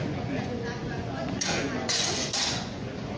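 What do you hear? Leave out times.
Steel training longswords clashing and feet striking a wooden floor in a sparring exchange.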